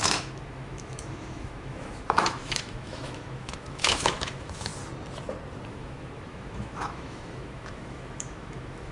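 Plastic Lego pieces clattering and clicking as they are picked through and handled, in a few short bursts of rattling with quieter gaps between.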